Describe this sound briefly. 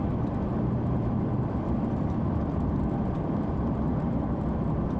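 Steady road noise inside a moving vehicle's cabin: engine, tyres and wind.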